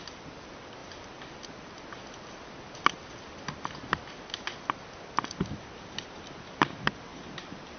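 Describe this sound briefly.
Burning dry grass and brush crackling: irregular sharp snaps and pops over a steady low hiss.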